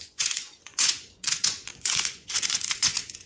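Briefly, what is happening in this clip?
Hand-turned spice mill grinding seasoning.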